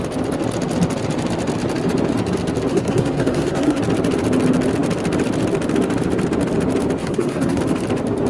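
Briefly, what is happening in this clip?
Analogue perpetual-calendar wall clock's motorised movement whirring with a fast, steady ticking as it drives the hands around to the corrected time.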